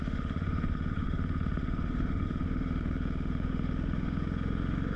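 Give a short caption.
Motocross dirt bike engine running: first a steady idle.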